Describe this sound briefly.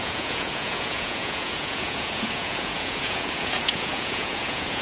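A muddy, rain-swollen stream in flood rushing past, a steady loud wash of water noise.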